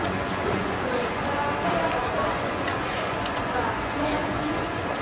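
Dining-room background of indistinct, low voices, with scattered light clicks and clinks of cutlery and dishes.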